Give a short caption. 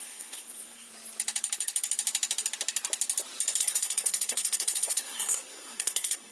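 Arc welder humming steadily while a steel frame is stick-welded.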